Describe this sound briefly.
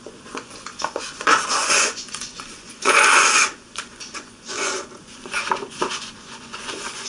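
Bookbinding sewing by hand: folded paper signatures and paper tape supports rustling, and the needle and linen thread scraping through the paper folds, with scattered light clicks and taps.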